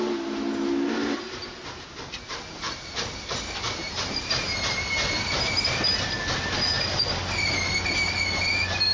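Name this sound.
steam train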